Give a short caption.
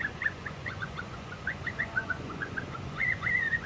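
Coyotes howling and yipping.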